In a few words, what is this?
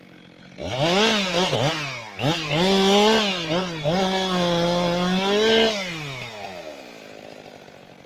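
chainsaw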